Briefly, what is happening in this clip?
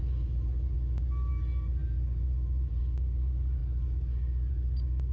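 A car's loud, steady low rumble.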